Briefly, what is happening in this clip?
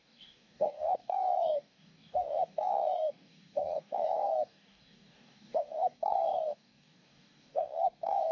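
Spotted dove cooing over and over in short phrases of two or three notes, with faint high chirps of small birds.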